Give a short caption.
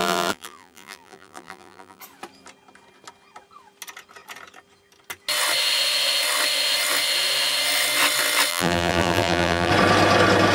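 Drill press boring into a steel sprocket.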